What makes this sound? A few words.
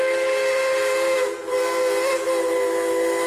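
steam whistle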